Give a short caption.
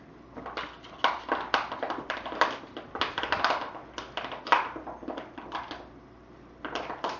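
Quick, irregular runs of sharp clicks and taps.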